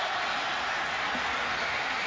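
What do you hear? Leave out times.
Large stadium crowd making a steady, dense din of noise during a field-goal attempt.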